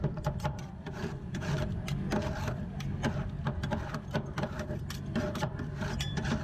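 Two metal spatulas chopping and scraping ice cream base on the frozen steel plate of a rolled-ice-cream cold plate: rapid, irregular clacks of the blades on the steel, several a second, with scraping between them, over a steady low hum.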